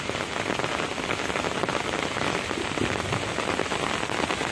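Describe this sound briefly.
Steady rain, with a dense stream of drops tapping on an umbrella held overhead: many small taps over an even hiss.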